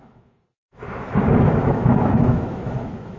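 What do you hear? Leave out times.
Thunder: a rumble dying away.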